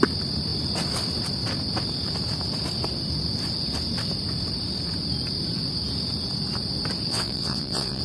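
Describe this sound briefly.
Steady, high-pitched chorus of insects, an unbroken shrill drone. Scattered light clicks and clinks come from camping cookware and a portable gas stove being handled.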